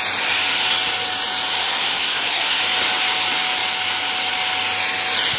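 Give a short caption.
Vacuum cleaner running steadily with a dusting-brush attachment on its wand: a loud rush of air with a thin steady whine and a low hum underneath, the rush swelling and dipping a little.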